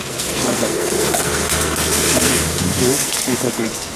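Footsteps pushing through dense forest undergrowth: leaves rustling and several sharp cracks of twigs snapping underfoot.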